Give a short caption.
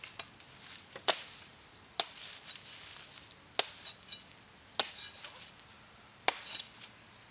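A blade chopping into something hard.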